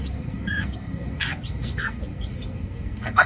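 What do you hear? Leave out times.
Domestic chicks peeping: a string of short, high, falling peeps, about seven in all.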